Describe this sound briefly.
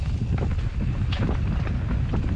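A Rocky Mountain Slayer Carbon 50 full-suspension mountain bike rolling fast down a trail, with wind rumbling on the action camera's microphone. Frequent short clicks and rattles come from the bike as it rides over rough ground.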